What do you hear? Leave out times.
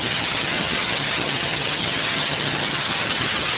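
Ground fountain fireworks (flowerpots) spraying sparks: a loud, steady hiss with no separate bangs.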